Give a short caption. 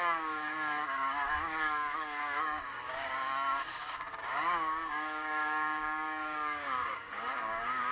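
Motocross bike engine under race load, revving up and falling away again and again, with stretches held at steady high revs.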